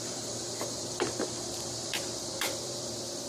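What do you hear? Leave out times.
Empty aluminium drink cans, joined end to end with caulk, clicking and knocking against a glass pane and wooden boards as they are pressed and shifted into place: about six short sharp clicks.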